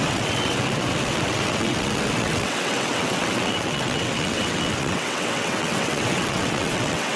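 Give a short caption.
Muddy floodwater of a river in spate rushing past, a steady dense churning rush of water with no letup.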